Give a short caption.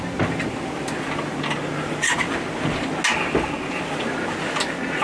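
Scattered sharp clicks and light knocks.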